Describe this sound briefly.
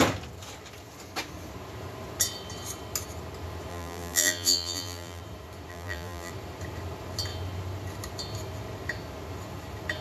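Metal lathe with a chainsaw cylinder in its chuck. Clattering and clicks of tool handling come first.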